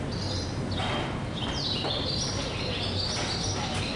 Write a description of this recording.
thunderstorm, Traffic Sound, Zoom H2n MS+XY